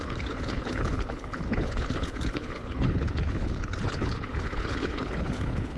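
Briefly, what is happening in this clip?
Wind rumbling on the camera's microphone while an electric mountain bike is ridden over rough trail, with the bike rattling throughout.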